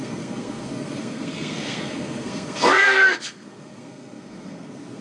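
A low steady rumble. About two and a half seconds in, a person gives a short, loud, high-pitched cry that rises and then holds for about half a second. The rumble drops away as the cry ends.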